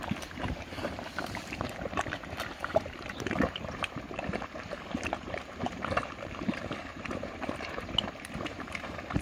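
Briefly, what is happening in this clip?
Geothermal hot mud pool bubbling: gas bubbles burst through the mud in irregular small pops and plops.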